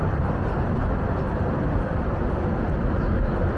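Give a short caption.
City street traffic.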